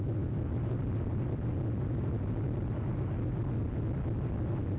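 Steady, loud low rumble with a hiss above it and no distinct events: wind noise on an outdoor wildlife camera's microphone.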